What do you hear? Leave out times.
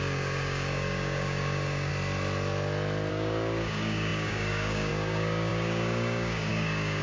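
1999 Suzuki SV650S 90-degree V-twin with an Akrapovic full exhaust, revving hard through a series of bends, its engine note climbing and falling several times as the throttle opens and closes, over wind rush at the rider's helmet.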